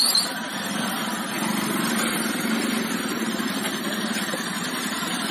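Bajaj Pulsar motorcycle engine running at low revs while the bike is ridden slowly between cones, with a short sharp sound at the very start.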